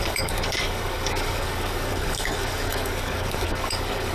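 A person chewing shrimp and fried rice with the mouth closed, soft wet chewing sounds. There is a cluster of small sharp clicks in the first half-second and a few single clicks later.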